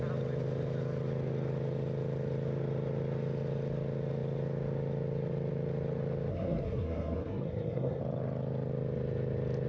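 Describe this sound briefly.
Yamaha MT-07's parallel-twin engine running at a steady cruise, its note holding one pitch.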